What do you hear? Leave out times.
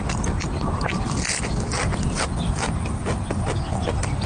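A person chewing and biting, with many wet mouth clicks and smacks, while eating raw shrimp in chili sauce with fresh cilantro. A few of the clicks are louder than the rest.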